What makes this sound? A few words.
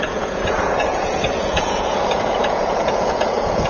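RC truck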